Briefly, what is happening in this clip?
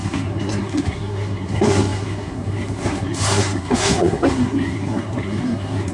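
A few short knocks and clatters of goods and boxes being handled and set down.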